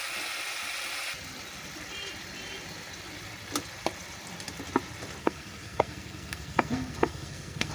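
Tomato-onion gravy sizzling in a kadai, stopping suddenly at a cut. Then fried chicken pieces are tipped off a plate into the gravy, with a run of sharp clicks and taps as they are pushed off and land in the pan.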